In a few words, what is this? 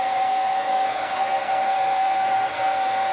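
heat gun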